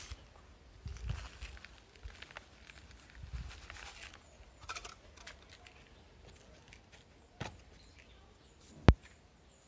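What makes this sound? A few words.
soil pouring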